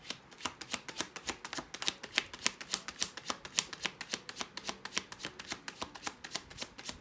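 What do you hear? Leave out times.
Tarot deck being shuffled by hand: three runs of rapid card flicks.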